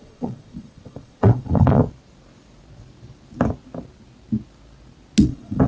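Side cutters snipping wire component leads: two sharp snips about four seconds apart, each followed by a short run of duller knocks, with a few fainter clicks between.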